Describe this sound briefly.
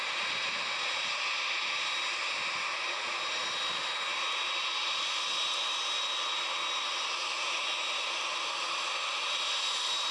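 Air Canada Boeing 787's GEnx turbofan engines at taxi power.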